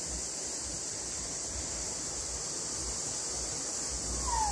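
Steady high-pitched hiss of a forest insect chorus, with one short bird call near the end: a quick note that dips and then sweeps sharply up.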